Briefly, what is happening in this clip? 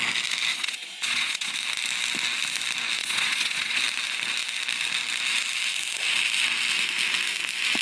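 Stick-welding arc from a 6013 electrode, crackling steadily as a bead is laid on a steel snowmobile ski wear bar.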